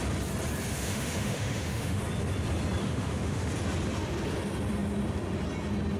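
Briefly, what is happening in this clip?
Norfolk Southern diesel freight train passing close by.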